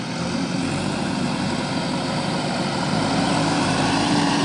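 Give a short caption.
JCB backhoe loader's diesel engine working as the front loader bucket pushes and scoops dirt, its pitch rising and falling with the load.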